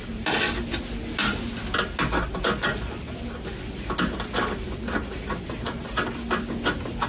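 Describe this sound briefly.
Irregular light clicks and taps with brief rustling as electrical wires are handled inside a griddle's open metal housing.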